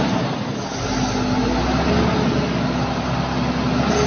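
Truck-mounted crane's diesel engine running steadily as the crane is worked, with a short high hiss about four seconds in.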